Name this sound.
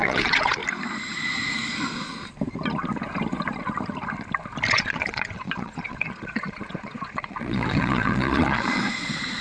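underwater water noise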